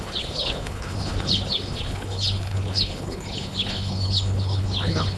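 Small bird singing, a string of short high chirps about two a second. A faint steady low hum comes in after about a second and a half and stops shortly before the end.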